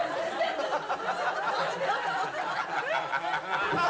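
Studio audience laughing, a dense, continuous crowd laugh.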